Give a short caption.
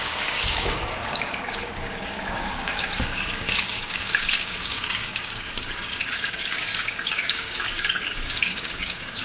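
Battered chicken pieces deep-frying in a pot of hot sunflower oil.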